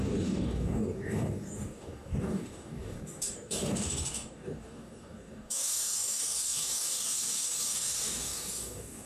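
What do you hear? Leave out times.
Inside a NefAZ 5299 city bus on the move: its Mercedes-Benz M906 natural-gas engine runs loud and low.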